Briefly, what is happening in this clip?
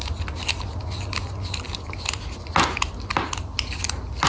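Small clicks and scrapes of a screwdriver shaft against a metal lawn mower carburetor body as it is moved around inside the venturi.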